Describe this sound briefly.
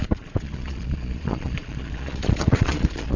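Mountain bike rolling down a dirt singletrack: a steady rumble of tyres on the trail, with frequent knocks and rattles from the bike over bumps, and wind buffeting the microphone.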